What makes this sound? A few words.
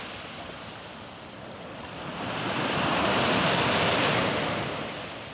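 waves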